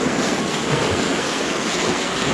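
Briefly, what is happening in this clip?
Mountain river rushing steadily over stones.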